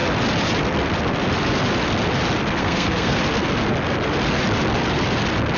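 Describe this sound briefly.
Steady wind rushing over the microphone of a camera on a moving open vehicle, a dense even noise with road noise mixed in.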